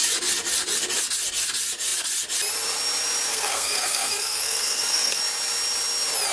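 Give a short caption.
Rapid hand-rubbing strokes of an abrasive pad on a rusty steel scissor blade.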